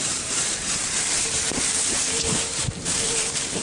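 Clear polythene bag crinkling and rustling as a pair of slippers is pushed into it, with two sharp clicks a little over a second apart near the middle.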